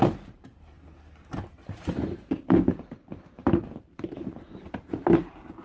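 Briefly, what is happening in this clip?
Cardboard shoe box being handled by hand: a series of dull knocks and thumps as the box and its lid are moved about.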